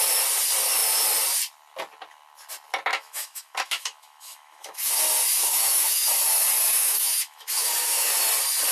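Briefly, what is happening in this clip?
Cordless drill boring dowel holes into hornbeam boards through a metal doweling jig.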